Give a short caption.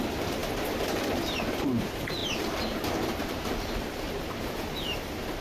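Close-up eating sounds of a mouthful of mutton curry and rice being chewed, with birds chirping in the background, several short high falling chirps.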